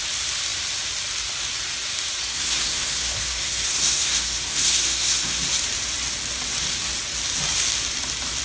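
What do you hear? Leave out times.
Skirt steak and sliced mini peppers, red onion and garlic sizzling on a hot stainless steel teppanyaki griddle, with two spatulas stirring and turning the vegetables across the plate in short strokes.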